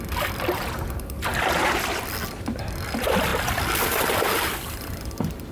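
A hooked speckled trout splashing and thrashing at the surface beside the boat, in noisy surges about one and a half seconds in and again around three and a half seconds in.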